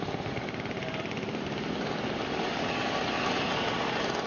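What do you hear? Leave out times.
Many vintage motorcycle engines running together as a procession of old motorcycles and scooters rides past one after another, forming a steady, unbroken mix of engine noise.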